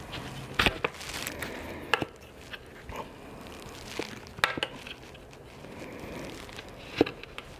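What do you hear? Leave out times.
A plastic tyre lever and hands levering a tight road tyre bead over a carbon wheel rim: scattered clicks, knocks and rubbing of rubber against the rim.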